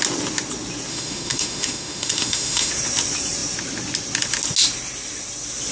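Freshly lit butane soldering iron hissing faintly as its gas burns with open flame, before the catalytic tip takes over. Scattered light clicks sound over the hiss, the sharpest one about four and a half seconds in.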